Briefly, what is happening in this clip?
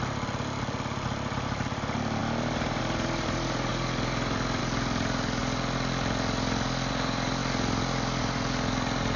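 Two-stroke engine of an International Harvester Cub Cadet 3322 push lawn mower being pull-started: two short bursts as the recoil starter is pulled.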